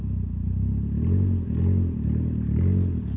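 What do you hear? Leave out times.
Honda Civic hatchback's four-cylinder engine running at low revs as the car moves off on its first drive after being reassembled. The exhaust note swells and eases several times with light throttle.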